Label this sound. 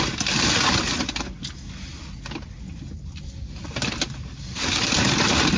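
paper bag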